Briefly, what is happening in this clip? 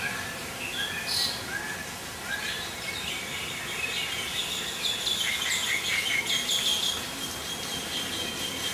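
Small birds chirping and twittering steadily.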